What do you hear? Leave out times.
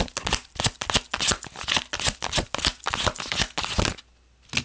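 A tarot deck being shuffled overhand by hand.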